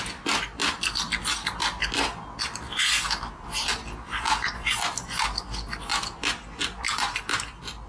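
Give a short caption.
Frozen passion-fruit ice being bitten and chewed close to the microphone: a rapid, irregular run of crisp cracks and crunches.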